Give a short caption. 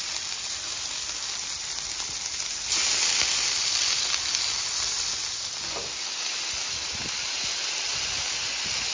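Chicken breasts sizzling steadily in oil on a hot flat-top griddle, with a few short scrapes of a steel spatula as the pieces are flipped.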